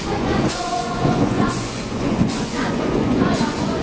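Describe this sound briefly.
Narrow-gauge steam locomotive and its coaches running slowly past.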